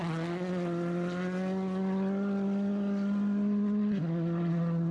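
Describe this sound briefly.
Rally2 cars with turbocharged four-cylinder engines driven flat out on a loose gravel stage, one car after another. The engine notes are held high with quick wavering lifts and gear changes, and gravel crunches and sprays under the tyres.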